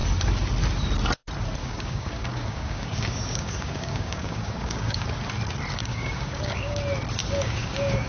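Fire crackling, with irregular sharp pops and snaps over a low steady hiss. The sound cuts out completely for an instant about a second in. Short bird calls chirp in the background, mostly in the second half.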